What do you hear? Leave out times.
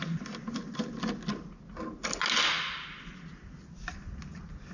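Small clicks and taps of hand tools and parts as the front control panel of a Lincoln 210 MP welder is taken apart.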